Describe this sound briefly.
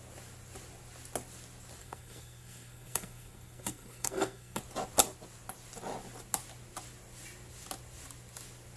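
Clear plastic blister packaging being handled and pried open by hand: irregular clicks, crackles and rustles of stiff plastic against the cardboard backing card.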